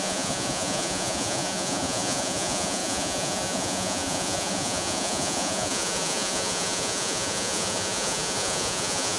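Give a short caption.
Muddy floodwater of a river in spate rushing and churning over rocks: a steady, unbroken rush of water noise.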